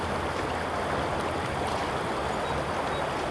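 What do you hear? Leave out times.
Steady rushing of a shallow river flowing over a gravel riffle.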